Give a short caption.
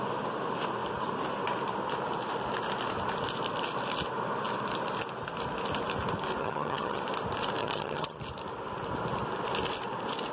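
Crinkling and rustling of a clear plastic watch sleeve and cardboard gift boxes being handled and opened, many small crackles over a steady background noise.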